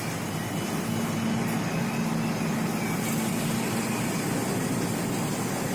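Flatbed tow truck's engine idling, a steady even hum, with a faint high hiss joining about halfway through.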